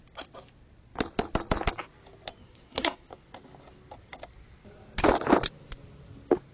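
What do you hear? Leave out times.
Metal parts of a 1960s Vespa scooter engine, its gears and clutch, clinking and clattering as they are handled and pulled apart by hand, in irregular clusters of sharp knocks.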